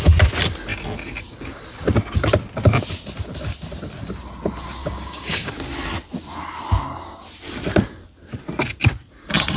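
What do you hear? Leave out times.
Steel wrenches clicking and clinking on the nut at the top of a rear shock absorber as it is undone, the pin held with an adjustable wrench.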